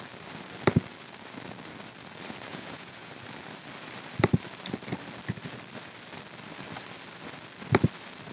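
Computer mouse and keyboard clicks: a sharp double click about half a second in, another near the middle followed by a few lighter taps, and a third near the end, over a steady hiss.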